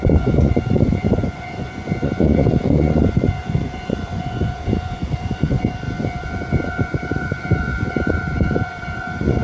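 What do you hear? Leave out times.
Japanese railway level-crossing warning bell ringing steadily, the crossing signal active with its barriers down. Irregular low rumbling runs underneath.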